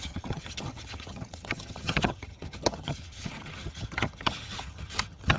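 Paper and a clear plastic binder sleeve being handled: irregular rustling, crinkling and light scraping as a replica wartime ration book is slid into the sleeve.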